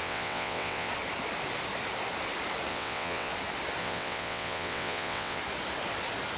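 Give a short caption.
Shallow rocky stream rippling and babbling over stones and fallen branches: a steady rush of running water.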